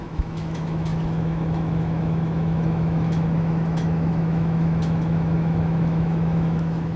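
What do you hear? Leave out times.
Vintage Manning Bowman Instant Heat electric space heater running.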